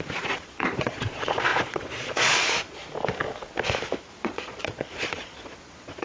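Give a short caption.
Handling noises from hands working play-doh with a starfish cookie cutter.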